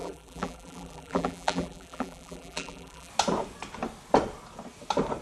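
A cooking utensil stirring food in a stainless steel pot, scraping and knocking against the metal in irregular strokes, about one or two a second.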